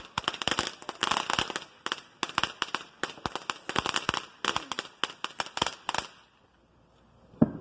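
Ground firework spraying sparks and crackling with a dense run of rapid, irregular pops, which die out about six seconds in. A single sharp knock follows near the end.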